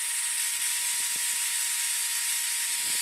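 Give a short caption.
Handheld electric angle grinder running steadily with an abrasive disc against bamboo, a constant high motor whine over a hiss.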